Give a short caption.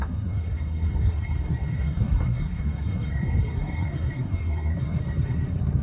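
A freight train running.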